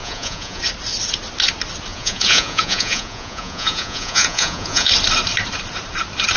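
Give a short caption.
Metal parts of a VSR-10 airsoft rifle being deburred by hand: quick runs of short scraping, rasping strokes.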